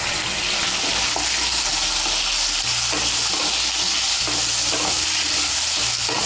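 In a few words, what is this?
frying food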